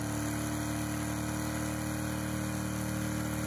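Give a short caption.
Dodge Dakota's V8 engine held at high revs through a long burnout, the rear tyres spinning in their own smoke.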